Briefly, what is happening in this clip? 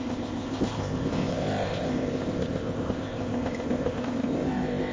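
Dirt bike engine running while riding, loud and steady, its pitch climbing and dropping with the throttle and gear changes.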